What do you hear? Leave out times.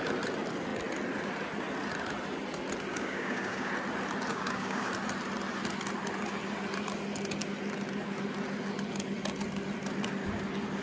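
O-gauge model freight cars rolling past on three-rail track: a steady clatter of wheels over the rail joints with a constant low hum.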